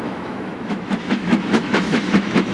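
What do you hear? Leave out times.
Two steam-hauled freight trains, a BR 8F 2-8-0 and a 'Super D' 0-8-0, passing each other on double track.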